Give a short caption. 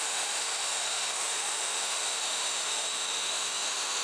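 Festool Domino joiner running steadily while cutting mortises in the edge of a board, a steady motor tone with a high whine.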